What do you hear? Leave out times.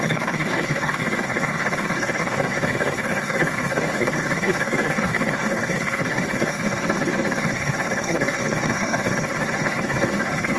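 Electric grinder and drill press running steadily, the grinding wheel working against a Greenteeth stump grinder tooth turning in the drill press chuck: a constant motor hum under an even grinding hiss.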